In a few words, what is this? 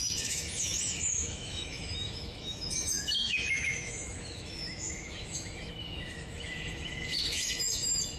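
bird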